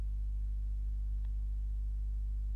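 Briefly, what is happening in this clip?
Steady low electrical hum with faint overtones, unchanging throughout.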